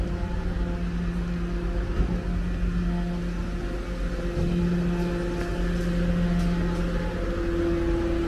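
A motor vehicle's engine humming steadily over a low rumble, its pitch holding level.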